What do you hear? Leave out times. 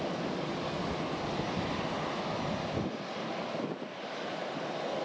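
A steady rushing noise from the CFM56 jet engines of a taxiing Airbus A321 at low taxi power, mixed with wind on the microphone.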